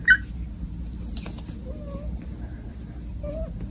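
A newborn French bulldog puppy gives one short, high squeak about a third of a second in, then two faint, lower whimpers later on.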